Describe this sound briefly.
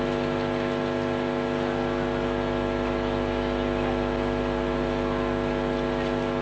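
Steady electrical mains hum: a constant buzz with many evenly spaced overtones and nothing else above it.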